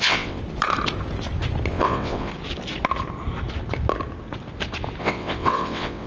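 Pickleball rally: sharp pops of paddles striking the plastic ball, with ball bounces on the court, about eight strong hits roughly a second apart.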